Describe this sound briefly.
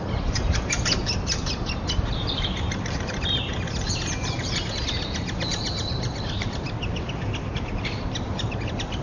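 Great spotted woodpecker nestling begging from its nest hole with rapid, incessant sharp chirps.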